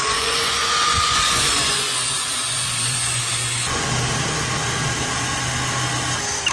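Cordless drill spinning a barrel sander against the steel casting of a motorcycle frame, a steady grinding with a whine that rises and eases as it spins up. It cuts off suddenly near the end.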